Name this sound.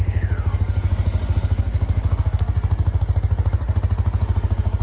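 UTV engine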